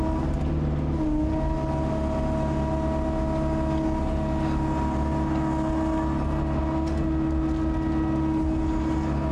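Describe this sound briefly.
Excavator's diesel engine and hydraulics running steadily under load as the bucket digs mud, with a slight change in pitch now and then.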